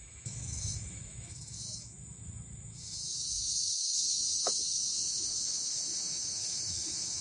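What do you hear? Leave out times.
Rainforest insects droning in a loud, high-pitched buzz that starts and stops.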